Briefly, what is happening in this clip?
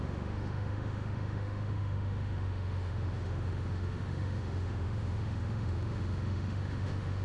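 A small vehicle's engine running at a steady speed as it drives along, a constant low hum with no change in pitch.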